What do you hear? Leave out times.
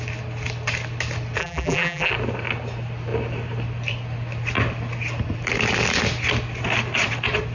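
A tarot deck being shuffled by hand: a run of quick, light card clicks.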